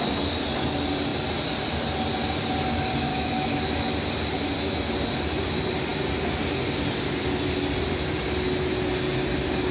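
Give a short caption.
Steady machine drone of an HDPE pipe extrusion line running.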